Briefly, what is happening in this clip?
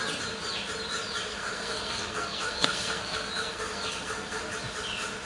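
Background chirping of small animals.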